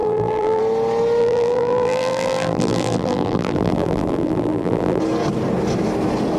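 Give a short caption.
Lamborghini Aventador V12 engines and exhausts cruising on an expressway, a steady drone whose pitch drifts gently up and down with the speed.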